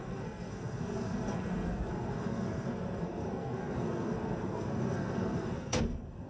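Electric train running slowly out of a station, a steady low rumble growing gradually louder as it gathers speed, with a single sharp knock about five and a half seconds in.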